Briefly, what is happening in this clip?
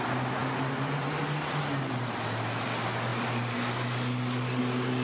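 Busy road traffic running past.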